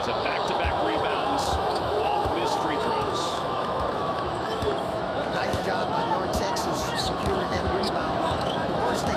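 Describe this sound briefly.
A basketball being dribbled on a hardwood court, with players' voices calling out in a sparsely filled arena.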